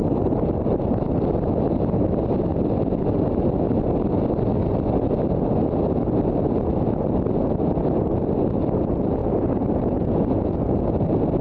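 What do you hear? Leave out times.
Steady wind rush over the microphone of a moving motorcycle, with the Honda CB400 Super Bol d'Or's inline-four engine running underneath at an even pace.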